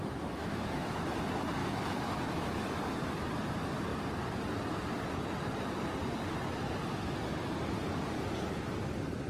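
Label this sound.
ocean waves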